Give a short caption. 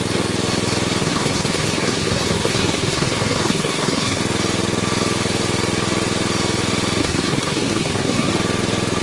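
Riding lawnmower's engine running steadily, close to the microphone on its hood.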